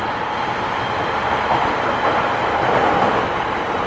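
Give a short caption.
Odakyu 1000 series electric train heard from inside the car while running between stations: a constant rumble of wheels on rail.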